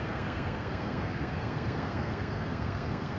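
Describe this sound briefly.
Steady rushing of muddy floodwater flowing through a shallow river, with wind buffeting the microphone.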